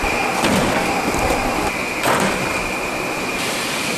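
Confectionery factory machinery running with a steady high whine, broken by two sharp knocks about a second and a half apart, like metal scrapers striking a stainless-steel tray of cut rice-and-peanut bars.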